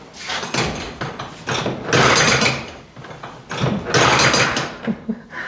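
Three short scraping, sliding sounds, each about half a second long and about two seconds apart, from old wooden furniture being moved or handled.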